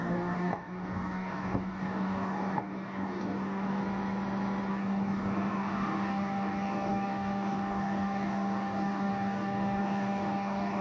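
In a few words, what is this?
juicer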